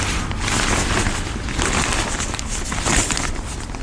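Rustling and crinkling of a bivi bag's tent fabric being spread out and handled, with a few sharp knocks about three seconds in.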